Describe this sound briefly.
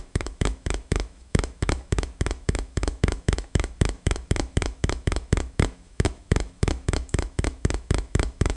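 Fingertips tapping fast on a small cardboard box held right against the microphone.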